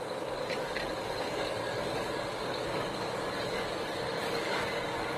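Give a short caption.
KiHa 40 diesel railcar running, heard from inside the car: a steady diesel engine drone with wheel and rail noise.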